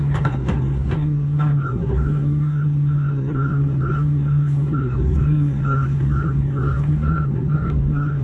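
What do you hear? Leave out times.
Excavator's diesel engine running steadily under load, with the steel bucket knocking and scraping through soil and roots.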